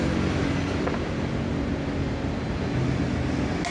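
Steady low engine hum in the background, with light metal clinks from a motorcycle cylinder block being handled: a faint one about a second in and a sharper one near the end.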